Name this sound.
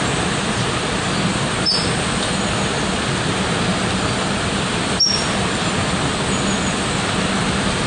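animal chirps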